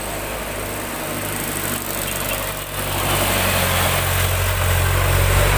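Engines of a passenger jeepney and a light truck running close by: a low steady drone that grows louder about three seconds in as they drive past.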